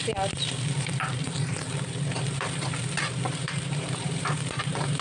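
Chopped onions sizzling in hot oil in a kadhai while a steel spoon stirs them, scraping and tapping against the pan in short, irregular strokes.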